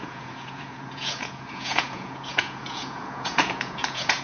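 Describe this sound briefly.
Kitchen food preparation.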